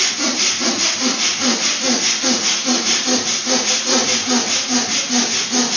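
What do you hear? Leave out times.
Bhastrika pranayama (bellows breath).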